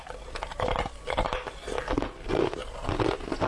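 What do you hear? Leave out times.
Hard ice being bitten and chewed, close to a clip-on microphone: a continuous run of sharp cracks and crunches as the ice breaks between the teeth.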